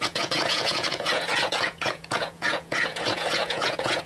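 Plastic mixing wand stirring and scraping thick glue tinted with purple paint around a plastic bowl, in a quick run of short scraping strokes.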